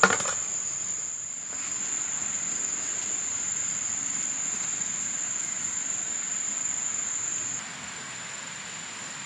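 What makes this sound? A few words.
insect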